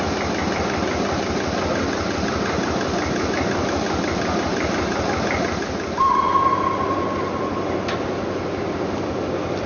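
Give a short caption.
Steam railway running sounds: a steady, dense rumbling and hissing din from a steam locomotive and its train.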